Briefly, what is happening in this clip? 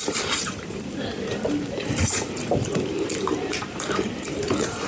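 Close-up eating of crab legs: wet chewing and sucking with many short, sharp clicks and cracks of crab shell, coming irregularly.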